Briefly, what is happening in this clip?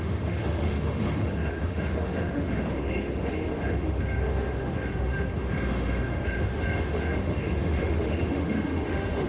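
A long freight train's cars rolling past at speed, with a steady rumble and clatter of steel wheels on rail.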